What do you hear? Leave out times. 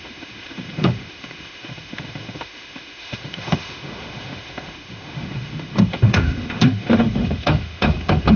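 Rain tapping on a truck-bed camper shell, with scattered knocks and handling noises from someone moving about inside.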